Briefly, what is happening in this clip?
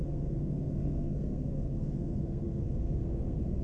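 Steady cabin rumble of a Boeing 737-700's CFM56-7B engines at low taxi power, heard from a seat over the wing, with a constant low hum.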